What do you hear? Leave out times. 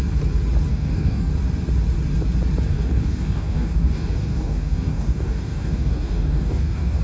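Cabin rumble of a Boeing 737-800 rolling along the runway just after landing.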